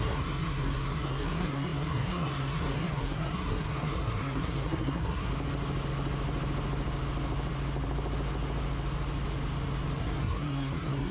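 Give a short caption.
Helicopter running steadily: a constant loud engine and rotor drone over a steady low hum, with no change throughout.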